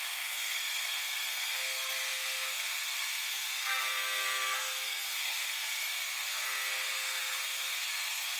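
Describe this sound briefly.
Metal-turning lathe running with its chuck spinning, a steady whir with a high whine.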